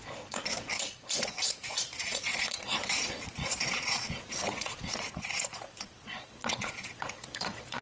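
A plastic model horse's muzzle pushed and scraped through dry flakes in a small wooden feed box, making a run of irregular rustling clicks and rattles, acting out a horse eating.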